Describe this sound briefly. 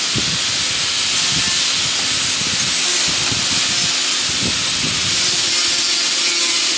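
Small power tool running steadily against metal: a continuous grinding, rubbing noise over a steady motor whine.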